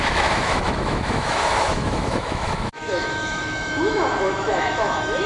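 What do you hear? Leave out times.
Passenger express train approaching and running through a station at high speed. A horn sounds in the distance early on.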